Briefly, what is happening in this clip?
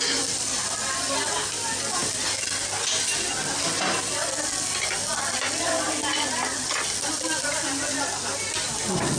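Chicken wings sizzling on a tabletop Korean barbecue grill: a steady hiss with scattered sharp pops.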